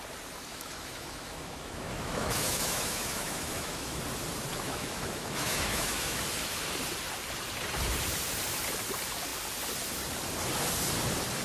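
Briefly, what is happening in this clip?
Ocean surf churning and breaking: a steady rush of white water.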